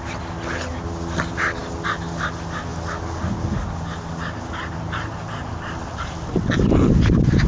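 Puli dogs giving short, high whimpers, a few each second, over a steady low hum. A loud low rumbling noise comes in near the end for about a second and a half.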